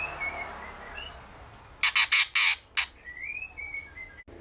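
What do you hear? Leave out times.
Female white-rumped shama singing in a cage.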